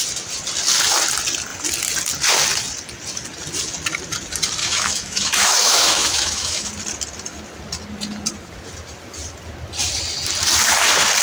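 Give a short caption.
Dry fallen leaves crunching and rustling in scattered bursts, as from footsteps through leaf litter.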